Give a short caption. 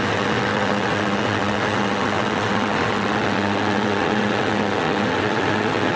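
A 1986 Champion 740 motor grader's six-cylinder Cummins diesel engine running steadily.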